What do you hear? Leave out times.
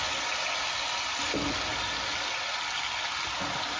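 Marinated chicken pieces sizzling in hot sunflower oil in a nonstick pan, the sizzle slowly dying down as the oil cools under the added chicken. There are a few short knocks scattered through it.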